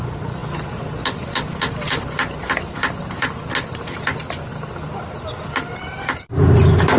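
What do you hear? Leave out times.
Cleaver chopping on a thick wooden chopping block.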